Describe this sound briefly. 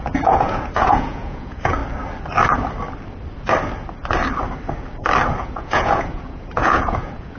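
Metal spoon stirring and folding thick rice pudding with whipped cream in a glass bowl.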